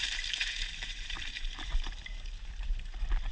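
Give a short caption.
Footsteps and trekking-pole strikes on loose rock and scree.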